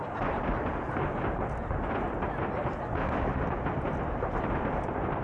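Many aerial firework shells bursting in quick succession, heard from a distance: overlapping booms merge into a continuous rolling rumble, with sharper bangs standing out throughout.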